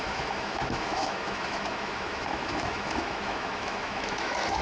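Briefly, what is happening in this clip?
Light rustling and scattered soft taps of cardstock being handled and pressed as die-cut card side pieces are fitted into a papercraft watering can.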